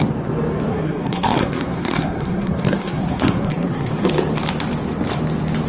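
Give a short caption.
Clear plastic shrink-wrap film being torn and peeled off a smartphone box, crinkling and crackling in short irregular bursts.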